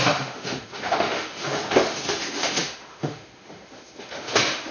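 Packing tape on a cardboard box being slit with a blade: a series of scraping, tearing strokes, then quieter cardboard handling as the flaps are opened, with one more louder rustle near the end.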